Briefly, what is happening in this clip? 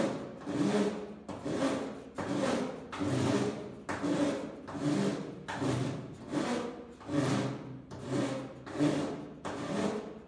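Long flat file rasping back and forth over a welded seam in sheet-metal car bodywork, knocking the weld bead down.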